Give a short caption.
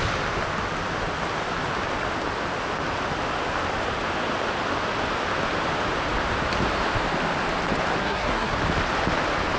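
Rain falling on the surface of a river, a steady hiss.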